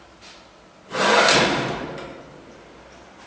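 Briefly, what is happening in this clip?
Chain-operated sheet-metal blast gate on overhead dust-extraction ducting being pulled along its track.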